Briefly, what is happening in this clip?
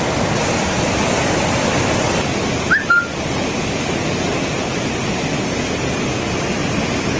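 The Penna River in high flood, its water rushing in a loud, steady roar.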